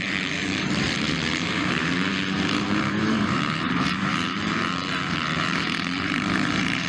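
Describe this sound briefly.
Several motocross dirt bikes racing on a dirt track, their engines revving up and down through the gears and overlapping as they pass.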